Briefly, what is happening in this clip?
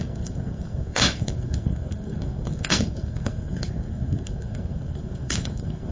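Wood fire in a fireplace crackling: irregular sharp pops and snaps, some in quick clusters, over a low steady rumble.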